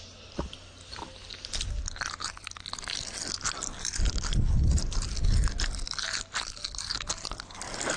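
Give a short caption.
Close-miked ASMR ear licking: a run of wet mouth clicks and smacks.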